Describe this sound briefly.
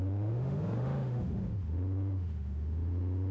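Off-road 4x4's engine revving, its pitch rising and falling again and again.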